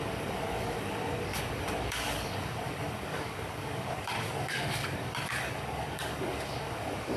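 A metal fork clinking and scraping against a ceramic plate while picking the flesh off a cooked fish: a handful of short, sharp clicks, the loudest about one and a half seconds in and a cluster of them in the second half, over a steady low hum.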